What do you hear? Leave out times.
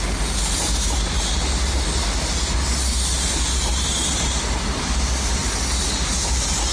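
InterCity 125 High Speed Train running through.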